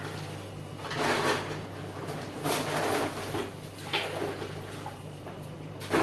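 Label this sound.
pouring powder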